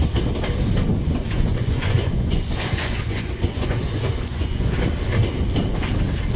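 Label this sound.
train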